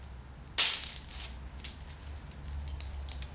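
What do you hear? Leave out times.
Handling noises as soft homemade ice cream is scooped out of a plastic bag into a small cup.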